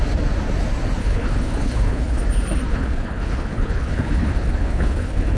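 Steady city road traffic noise: motor vehicles passing on a busy street, with a deep rumble underneath.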